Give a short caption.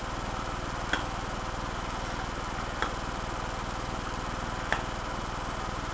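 Steady microphone hiss and hum.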